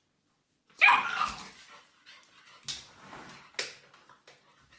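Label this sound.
dog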